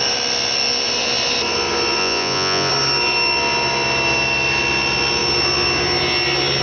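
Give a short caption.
Table saw cutting a long bevelled miter through a wooden panel, a steady sawing noise with the motor's hum beneath.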